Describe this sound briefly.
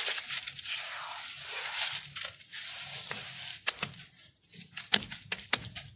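Wet crushed red dirt being squeezed and kneaded by hand in a basin, a steady gritty squishing.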